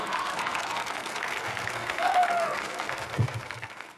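Audience applauding, with a brief shout rising and falling in pitch about two seconds in. The clapping fades away near the end.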